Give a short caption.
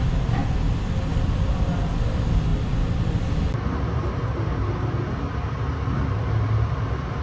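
Running noise heard inside a moving 285 series Sunrise Izumo sleeper train: a steady low rumble with a faint hiss above it.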